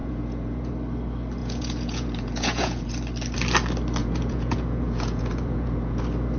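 Foil wrapper of a 2022-23 Panini Prizm Basketball card pack crinkling and tearing as it is ripped open, loudest between about one and a half and four and a half seconds in, then a few faint ticks as the cards are handled.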